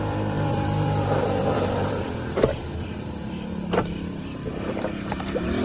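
An engine running steadily, its pitch rising as it revs up about five and a half seconds in, with a few sharp knocks during the work in the pit.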